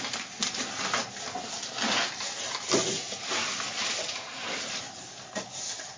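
Cardboard box flaps being pulled open and handled, with plastic packing material rustling and crinkling: irregular scratchy rustles with small knocks throughout.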